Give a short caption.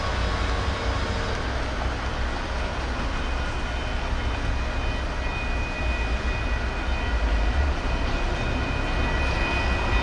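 Sacramento Regional Transit CAF light rail train approaching and passing through a street crossing.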